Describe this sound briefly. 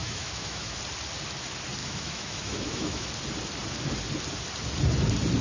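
Steady rain falling, with rolling thunder rumbling low.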